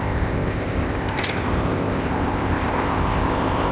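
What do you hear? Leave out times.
Road traffic.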